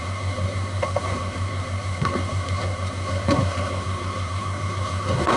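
Scissors snipping the twist ties that hold a toy in its plastic packaging: a few separate sharp snips about a second apart, then a louder snip and rustle of packaging near the end.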